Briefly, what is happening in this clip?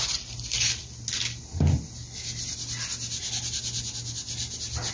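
Soft handling noises of hands rubbing and pressing a large raw fish on a metal tray, with a few light knocks, over a faint low hum.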